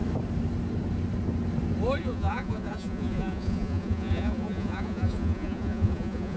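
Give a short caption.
Steady low drone of a Mercedes-Benz 1218 truck's diesel engine heard from inside the cab at steady cruising speed, with road and tyre noise.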